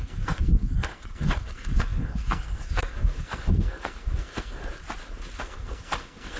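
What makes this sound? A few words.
footsteps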